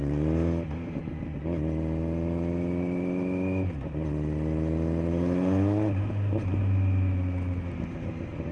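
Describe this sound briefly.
Kawasaki Z900's inline-four engine through a LeoVince LV10 Carbon slip-on exhaust while riding. The engine pitch climbs repeatedly under acceleration and breaks off sharply at the gear changes, dropping between pulls.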